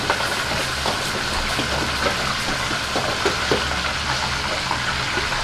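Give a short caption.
Mapo tofu sizzling and bubbling in a wok over a gas wok burner, with a steady hum from the range, while a ladle stirs in starch slurry to thicken the sauce.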